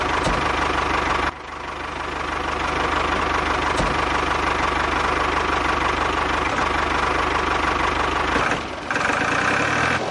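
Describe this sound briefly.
Tractor engine running steadily. The sound breaks off and picks up again a few times.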